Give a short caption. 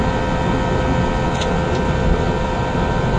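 Steady hum and hiss of a wood fire burning in a steel drum stove.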